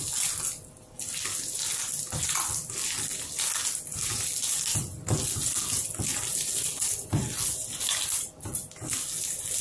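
A hand kneading wet minced beef and spice paste in a stainless steel bowl: irregular wet squishing and squelching, with the occasional scrape of fingers against the bowl.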